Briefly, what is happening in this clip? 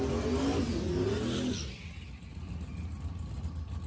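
Turbocharged LS-swapped V8 in a Chevy Colorado drag truck running at the starting line.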